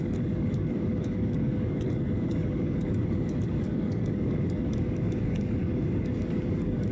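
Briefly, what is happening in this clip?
Jet airliner cabin noise on final approach with flaps extended: a steady roar of engines and rushing air, with a constant hum tone running through it.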